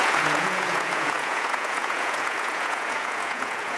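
Stadium crowd applauding. The clapping starts abruptly, is loudest in the first second or so, then eases a little and holds steady.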